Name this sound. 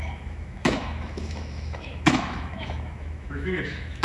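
catcher's mitt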